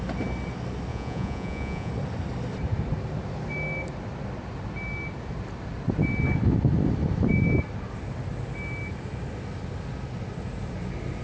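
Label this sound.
reversing alarm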